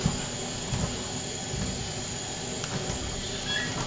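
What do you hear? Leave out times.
Wooden spatula stirring diced meat in an aluminium pot: repeated scraping and knocks against the pot over a steady hiss.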